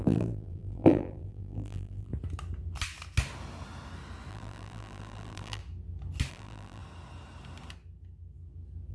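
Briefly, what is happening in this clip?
Butane jet torch lighter clicked on.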